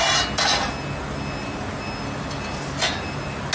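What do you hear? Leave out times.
Laser-cut 3 mm mild steel plates clanking and clinking against each other and the cutting bed's steel slats as they are picked up and turned, in scattered clusters, over a steady low hum.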